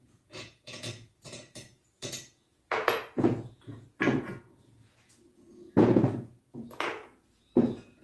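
Painted metal bicycle fork parts knocking and clattering against each other and the workbench as they are handled and fitted together by hand: a dozen or so irregular knocks, the loudest about three, four, six and seven seconds in.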